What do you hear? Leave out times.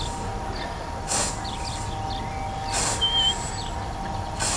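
Hand scythe with a 75 cm blade mowing tall grass.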